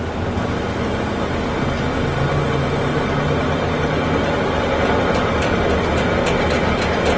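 VFD-driven wood lathe spinning a square wood blank up to speed. The motor and the whirling blank run steadily and grow gradually louder, without the VFD whine now that the carrier frequency is set to 16. A faint thin high tone stops about three seconds in, and light ticks come in the second half.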